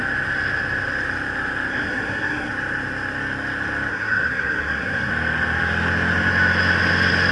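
Yamaha Kodiak ATV's single-cylinder four-stroke engine running while riding, with a steady high whine over it. From about halfway the engine note rises and grows louder as the quad speeds up.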